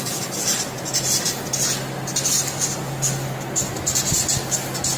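Marker pen writing on a stack of paper: a run of short, irregular scratchy strokes over a low steady hum, with a soft bump about four seconds in.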